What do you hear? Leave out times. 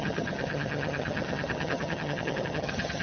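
Fishing boat's engine running steadily, with an even, rapid pulse.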